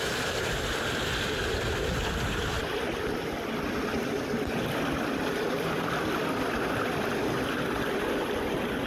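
A steady rush of pool water lapping and flowing at the edge of an infinity pool, mixed with wind on the microphone. There are two brief knocks in the middle.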